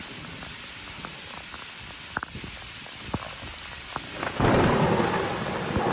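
Heavy rain hissing steadily on floodwater, with a few sharp drips. About four and a half seconds in, a sudden loud rumble of thunder breaks in and carries on.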